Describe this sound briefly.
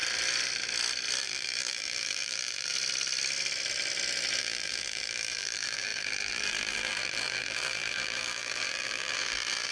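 Racing snowmobile's two-stroke engine running hard at steady high revs: a loud, high-pitched drone that holds almost unchanged throughout.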